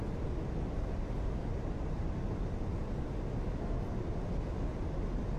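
Steady low rumbling room noise, even and unbroken, with no voices.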